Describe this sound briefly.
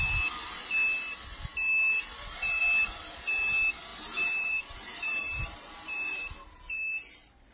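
Toy RC tractor-trailer dump truck reversing.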